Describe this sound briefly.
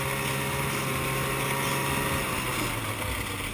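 Snowmobile engine running at a steady pitch.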